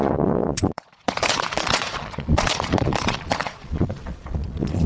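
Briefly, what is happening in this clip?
M9 (Beretta 9 mm) pistols firing many single shots at irregular intervals, from more than one shooter on the line.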